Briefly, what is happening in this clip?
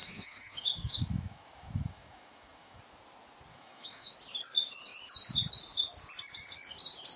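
A small songbird singing.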